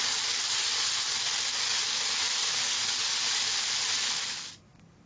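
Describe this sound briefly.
Boiled pieces of scaly polypore (dryad's saddle) mushroom dropped into hot oil with onions in a frying pan.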